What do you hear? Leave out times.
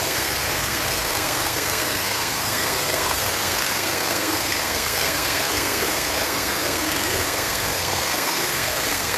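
Fountain water falling and splashing steadily into a shallow tiled pool.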